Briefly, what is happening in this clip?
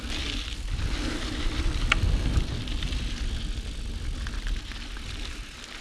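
Mountain bike ridden along a dirt cross-country trail: tyres rolling and the bike rattling over the ground, with wind rumbling on the camera microphone.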